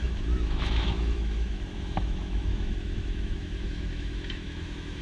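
Honda CB650's inline-four engine running at low road speed, its drone easing off slightly as the motorcycle slows; a faint tick about one and a half seconds in.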